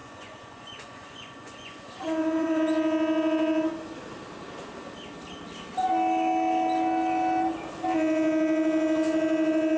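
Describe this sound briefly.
EMU local train sounding its horn in three steady blasts.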